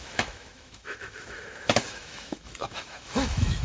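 A few sharp knocks and clicks of objects being handled and bumped among clutter, the loudest about two seconds in, with a brief scrape a little after one second and a low rumble of handling noise near the end.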